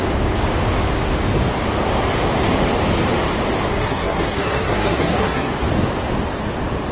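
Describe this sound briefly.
Ocean surf washing up and back over a sandy beach in a steady wash, with wind rumbling on the microphone.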